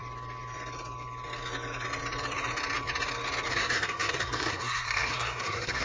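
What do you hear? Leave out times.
Benchtop milling machine running with a face mill: a steady motor hum and whine.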